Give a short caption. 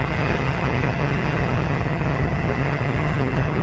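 Steady low rumble of distant vehicle engines.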